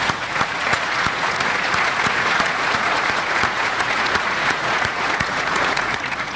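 Audience applauding, many hands clapping in a dense patter that fades out near the end.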